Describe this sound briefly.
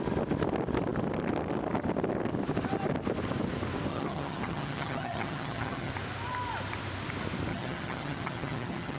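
Wind rushing over a moving microphone with motorcycle engines running steadily underneath as they pace a runner.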